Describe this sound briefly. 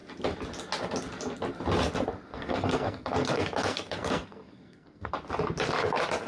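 Rapid clicking, snapping and crinkling of plastic toy packaging being handled while a stubborn wire twist tie on an action figure's ankle is cut at.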